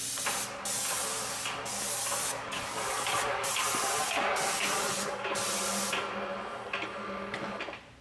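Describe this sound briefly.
Paint spray gun spraying primer onto cabinet doors in short, loud hissing passes: about seven back to back.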